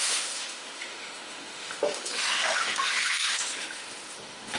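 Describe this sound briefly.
Kitchen tap running into a stainless steel sink while vegetables are rinsed under the stream.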